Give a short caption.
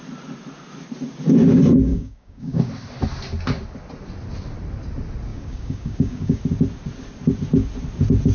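Handling noises from a pop-up fabric storage organiser with a frame and hard top.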